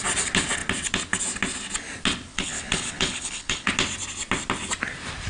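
Chalk writing on a blackboard: irregular sharp taps of the chalk striking the board, with faint scratching between them.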